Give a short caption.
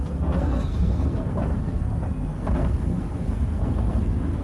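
Open-sided safari ride truck driving over a rough dirt track: a steady low rumble of engine and road noise, with scattered knocks and rattles from the vehicle's frame.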